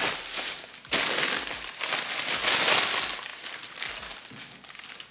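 Plastic grocery bags and a bagged pack of broccoli florets crinkling and rustling as they are handled, with sharp crackles, dying away near the end.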